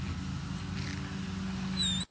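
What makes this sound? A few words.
dog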